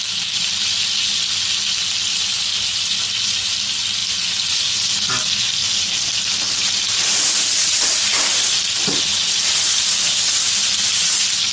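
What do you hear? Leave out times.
Entrecote steak sizzling steadily in hot butter and garlic in a stainless steel frying pan.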